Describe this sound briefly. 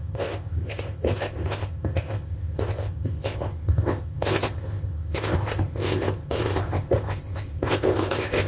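A small butter knife scraping soft butter over the crisp crust of a freshly baked Afghan flatbread.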